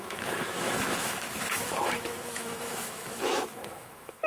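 Insects buzzing in the open air, with a faint steady hum and a few light clicks. Near the very end a loud call with a falling pitch starts abruptly.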